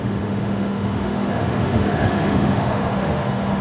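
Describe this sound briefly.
Vehicle engine running at a steady cruising speed, a constant hum throughout.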